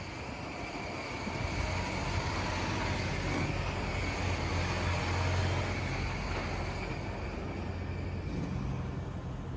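Semi-truck (tractor-trailer) driving past: a steady low diesel engine rumble under a broad rush of tyre and road noise, loudest around the middle.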